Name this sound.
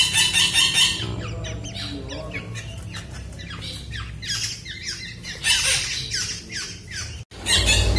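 bird chicks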